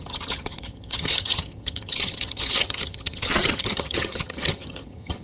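A 2015 Topps Chrome baseball card pack's foil wrapper being torn open and crinkled by hand: a run of sharp crackling from about a second in until near the end.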